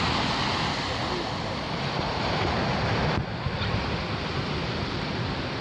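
Steady wash of surf on the beach, with a single sharp bang of a firework burst about three and a half seconds in and a few fainter pops before it.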